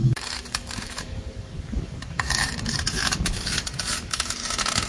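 A wire-feed (MIG) welder crackling in short, irregular bursts with brief pauses between them as it welds at a car's exhaust tips. A car engine is heard running for a moment at the very start, and it cuts off abruptly.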